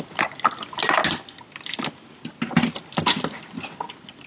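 Small plastic packet of charms being opened and handled: a string of light clicks and crinkling, loudest about a second in.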